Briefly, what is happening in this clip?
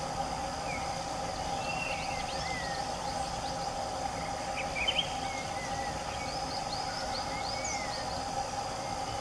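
Forest ambience: many small birds give short chirps and down-slurred whistles over a steady drone.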